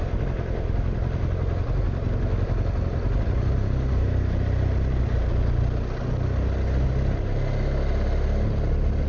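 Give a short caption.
BMW R1200GS Adventure motorcycle under way, its boxer-twin engine running steadily under a loud, even low rush of wind and road noise.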